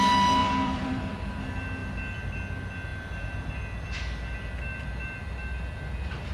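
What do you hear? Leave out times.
A string of covered hopper cars rolling slowly past on the rails, wheels clattering and grinding, with steady high-pitched tones over the noise.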